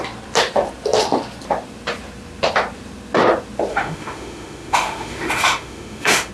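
Irregular knocks, taps and light clatter of things being handled and set down on a desk, with a sharp knock about three and a half seconds in and another shortly before the end.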